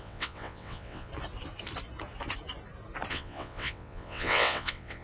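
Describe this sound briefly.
Close-miked chewing and biting of a sausage: many short wet mouth clicks and smacks.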